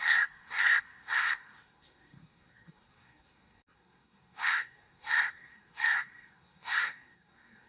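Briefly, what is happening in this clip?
House crow cawing: three caws in quick succession.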